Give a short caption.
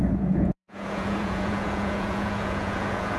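Nishikigawa Railway NT3000 diesel railcar running at a standstill: first a loud low engine rumble heard from inside the car, with a faint quick repeated high chime. After a brief cut, a quieter steady engine hum with a low drone.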